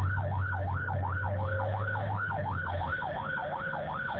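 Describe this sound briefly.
Ambulance siren heard from inside the cab: a slow wail falling, rising and falling again.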